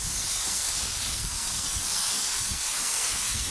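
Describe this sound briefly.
Steam locomotive Renishaw Ironworks hissing steam steadily, over wind rumble on the microphone.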